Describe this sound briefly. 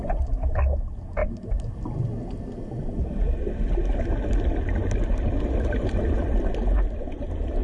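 Underwater recording: a steady low rumble with the bubbling of a scuba diver's exhaled breath from the regulator.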